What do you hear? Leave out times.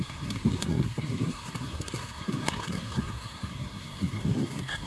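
Radio-controlled tracked loader crawling over dirt: a faint steady whine from its drive, with uneven low rumbling knocks and scattered clicks from the tracks.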